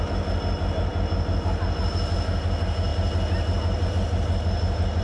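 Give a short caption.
EMD diesel locomotive's two-stroke engine humming steadily and deeply as it pulls a passenger train slowly away, with a thin steady high whine above the hum.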